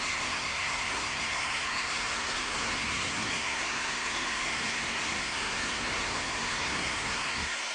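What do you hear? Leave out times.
Corded reciprocating saw running steadily as it cuts through rotten floor decking along the bathroom wall, with a steady motor whine.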